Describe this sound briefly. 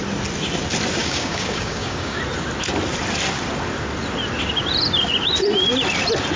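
Canada goose goslings peeping.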